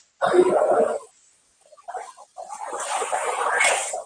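Indistinct background noises coming through a participant's unmuted microphone on a video call: a short burst about half a second in, then a longer stretch from about two seconds in that grows louder toward the end.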